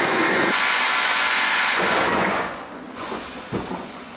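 Budapest M1 metro train at a station platform: a loud rushing hiss that cuts off after about two and a half seconds. A much quieter rumble of the car follows.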